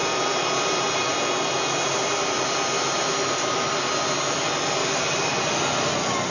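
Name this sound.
quenching blade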